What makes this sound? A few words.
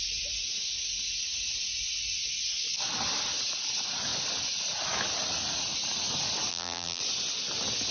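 ambient hiss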